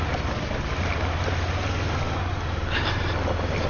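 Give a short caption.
Bristol Venturi 500 adventure motorcycle engine running under way over gravel and rocky riverbed.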